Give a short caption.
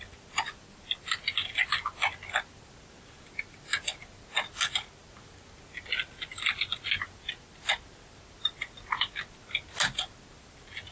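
Computer keyboard typing in short bursts of keystrokes separated by pauses, with one louder click late on.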